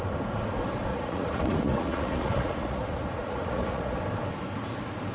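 Steady rushing of a river cascading over rocks into a pool, with a loud splash about one and a half seconds in as a person jumps from a rock ledge into the water.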